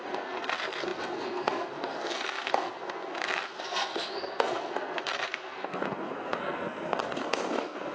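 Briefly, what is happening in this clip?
A dense barrage of fireworks and firecrackers going off on all sides, a constant crackle of bangs and pops.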